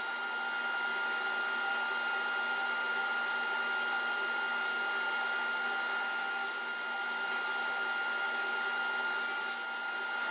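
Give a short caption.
Powermatic table saw running with a steady whine while a softwood board is fed over the blade in repeated passes to cut notches.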